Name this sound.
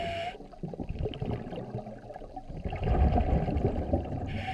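underwater water noise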